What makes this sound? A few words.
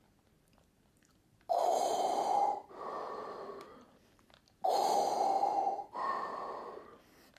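nose sniff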